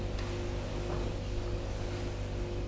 Unnamed Road, Dorchester, UK - New Barn Morning Meditation Pt3
This upload captures the end of the morning sitting, the bells sounding to invite participants to stand, bow and leave the room together. Participants are in noble silence as they leave (a period of silence lasting from the evening sitting meditation at 8.30pm to breakfast at 8.30am). (Sennheiser 8020s either side of a Jecklin Disk on a SD MixPre6)
October 2017